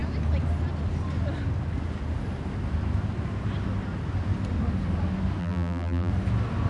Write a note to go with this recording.
Walk south down 5th Avenue from near Central Park on a busy morning. MixPre 3 with 2 x Beyer Lavaliers in a small rucksack on my back. The mics are in each ventilated side pocket with home made wind screens. This gives more stereo separation as the sound sources get closer. I have to be careful not to cause noise by walking too fast. I think the bells are St. Patricks Cathedral.